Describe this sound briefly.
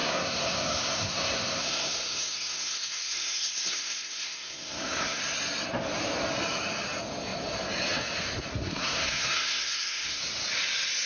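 15-inch-gauge miniature steam locomotive hissing steadily as steam blows out low around its cylinders.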